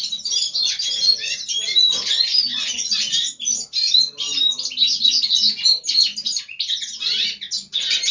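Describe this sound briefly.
Caged canaries singing their first practice songs (распевы): a continuous stream of high twittering and chirping that never pauses.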